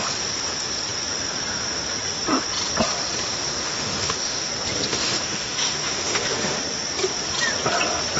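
A steady high-pitched insect drone, with a few faint ticks and rustles scattered over it.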